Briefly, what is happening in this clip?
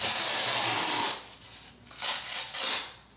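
Green painter's tape being pulled off the roll and rubbed down along a baseboard by hand: a series of rasps.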